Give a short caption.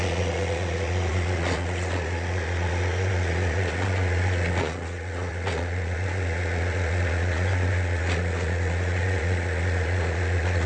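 Bobcat skid-steer loader's engine running steadily under load, with a few sharp knocks and clatters of bricks breaking away from a brick-veneer wall and falling as the bucket pushes into it.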